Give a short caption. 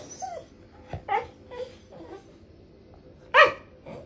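Corgi vocalizing in a string of short, high-pitched calls, about six in all.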